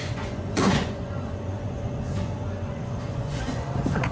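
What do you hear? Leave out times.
Steady machine hum of a commercial kitchen.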